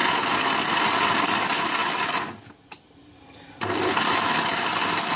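Philips jug blender running on falsa berries in sugar syrup, stopping abruptly for about a second and a half midway, then starting again. It is pulsed only briefly so the pulp comes off the seeds without grinding them.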